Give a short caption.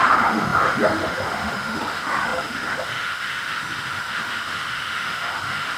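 Water running from a bathtub tap into a filling tub.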